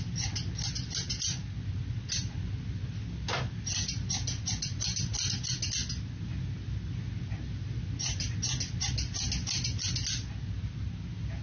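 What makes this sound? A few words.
scissors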